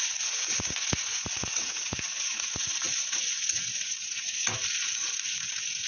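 Sliced onion, green chilli and capsicum sizzling in hot oil in a kadhai, with a metal spatula clicking and scraping against the pan as they are stirred. The clicks come thick and fast in the first three seconds, then thin out.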